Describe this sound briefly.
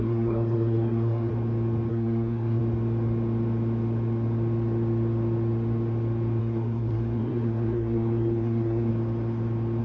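Meitetsu 2200 series electric train standing at the platform with a steady multi-tone hum from its onboard equipment.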